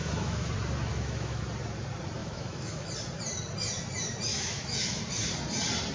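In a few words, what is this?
animal call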